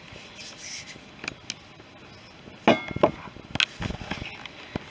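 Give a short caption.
Scattered sharp clicks and knocks.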